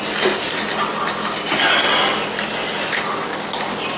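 Popcorn being rummaged through in a plastic bowl by hand and crunched while being chewed: scattered small clicks and rustles, with a breathy hiss about two seconds in.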